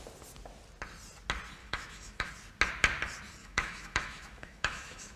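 Chalk writing on a blackboard: a run of short taps and scratchy strokes as letters are chalked, quieter near the end.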